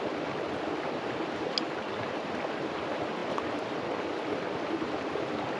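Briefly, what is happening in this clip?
Steady, even hiss of running water.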